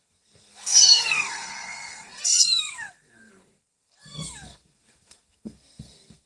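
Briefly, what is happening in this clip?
Week-old kittens mewing.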